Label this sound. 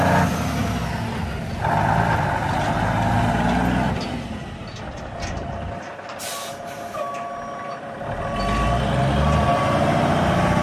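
diesel truck engine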